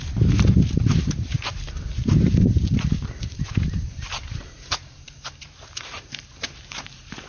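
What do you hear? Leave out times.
Running footsteps slapping on a paved path, a quick uneven patter of steps.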